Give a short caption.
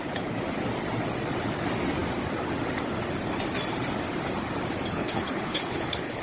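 Steady, dense roar of heavy road traffic, with a few faint clinks of kitchen utensils over it.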